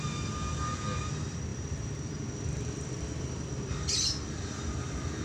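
Steady low background hum and room noise, with one short high chirp about four seconds in.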